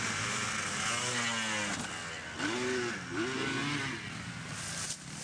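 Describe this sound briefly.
Dirt bike engines revving, their pitch rising and falling over and over as the riders open and close the throttle.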